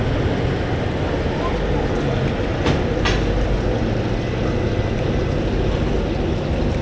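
Steady low rumble of a boat engine running on the canal, with two sharp knocks close together about two and a half seconds in.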